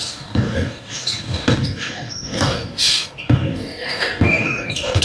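A basketball bouncing repeatedly on a hardwood court, a little under two thuds a second, echoing in a large hall, with short high sneaker squeaks between the bounces.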